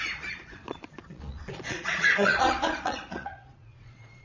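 Person laughing in two bouts, the second louder, stopping about three and a half seconds in; after that only a low steady hum remains.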